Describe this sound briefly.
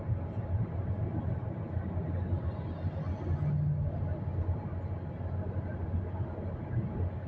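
Steady road and engine noise heard inside a moving car's cabin at highway speed.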